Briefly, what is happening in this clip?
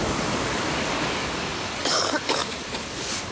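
Surf breaking on a beach, a steady wash that swells and fades.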